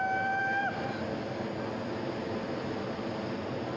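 A hot air balloon's propane burner firing with a loud, steady rushing roar. Over the first second, a high, level call or shout is held and then stops.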